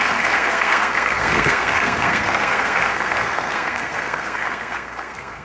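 Audience applauding, fading away over the last two seconds or so.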